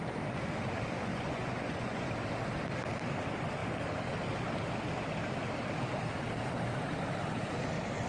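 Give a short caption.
Shallow mountain stream running over rock slabs, a steady even rush of water.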